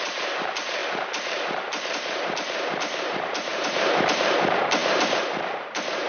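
Colt LE6945 AR-15 pistol with a 10.3-inch Mk 18 barrel firing 5.56 mm rounds in rapid semi-automatic fire, a steady string of about three shots a second.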